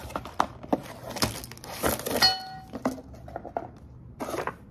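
Paper and cardboard packaging rustling and crinkling as a small box is unwrapped and handled, with light knocks and a short squeak about two and a half seconds in.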